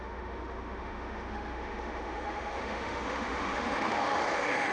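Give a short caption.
Detroit Diesel Series 60 inline-six diesel in a 1992 Peterbilt 379 idling steadily.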